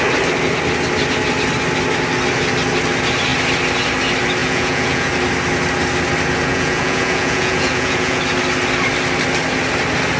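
A fishing boat's engine or deck machinery running steadily: a constant hum made of several held tones over a hiss, with no change in speed.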